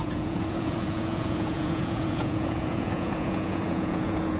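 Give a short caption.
Caterpillar E200B tracked excavator's diesel engine running steadily.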